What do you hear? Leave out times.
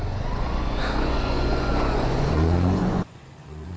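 Motorcycle engine running and revving up.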